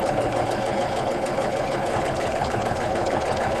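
Sewing machine stitching a seam at a steady, fast pace. It stops abruptly near the end.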